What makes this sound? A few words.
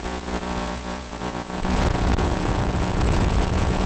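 drone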